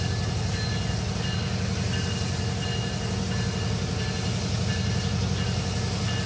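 Diesel engines of new EMD SD70ACe locomotives running with a steady, pulsing low drone as the train approaches. Near the end the locomotive horn starts a loud blast.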